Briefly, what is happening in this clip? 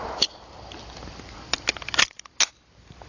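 Walther CCP compact 9mm pistol being fired outdoors in a long string of single shots.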